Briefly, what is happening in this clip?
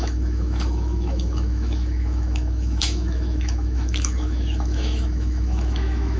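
Chewing and soft mouth clicks from children eating pork momos by hand, over a steady low hum.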